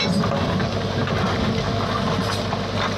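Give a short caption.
A tracked JCB excavator's diesel engine runs steadily under load while its steel bucket scrapes and knocks against rock, with stones clattering and tumbling down in irregular bursts throughout.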